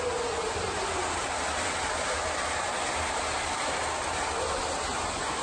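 Artificial waterfall pouring in a curtain across a cave opening: a steady rush of falling water heard from inside the cave, growing louder about one and a half seconds in.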